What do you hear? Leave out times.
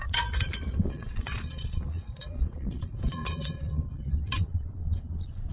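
Metal tent-frame pipes clinking and ringing as they are handled and knocked together, a few sharp metallic strikes.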